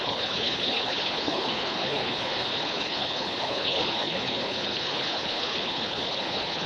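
Steady seaside wash of small waves against shoreline rocks, an even rushing noise with no distinct splashes.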